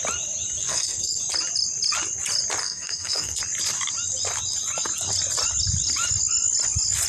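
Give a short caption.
Insects droning steadily at a high pitch, with irregular footsteps and rustling along a dirt forest trail.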